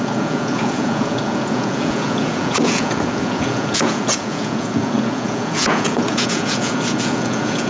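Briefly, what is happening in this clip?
Kitchen work sounds: a steady rushing noise.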